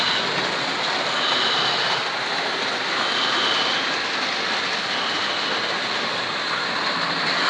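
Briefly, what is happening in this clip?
Model railway trains running on a layout: a steady whir and rattle of small motors and wheels on track.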